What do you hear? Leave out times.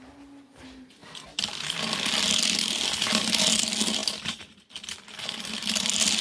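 A toy car pushed by hand around a track of plastic blocks.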